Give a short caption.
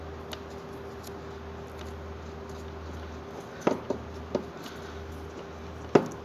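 Small sharp clicks and taps of wire terminals and connectors being handled and pushed onto a power window motor's leads.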